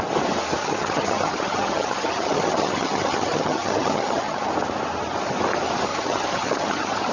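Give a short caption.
Steady rushing hiss of wind on the camera's microphone during a fast road descent, with a few faint ticks.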